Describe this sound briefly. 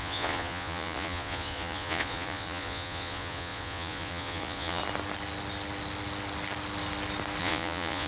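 High-voltage discharge from a microwave oven transformer burning a Lichtenberg figure into wet plywood: a steady electrical buzz with a hum under it, broken by occasional sharp crackles as the current arcs and chars the wood.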